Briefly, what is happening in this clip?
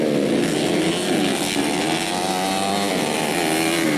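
Several modified 125cc four-stroke underbone motorcycle engines revving hard and overlapping, their pitch rising and falling again and again with throttle and gear changes.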